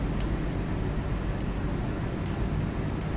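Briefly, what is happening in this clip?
Computer mouse clicking, about eight sharp clicks at irregular spacing over a steady low hum.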